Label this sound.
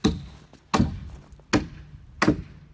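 hammer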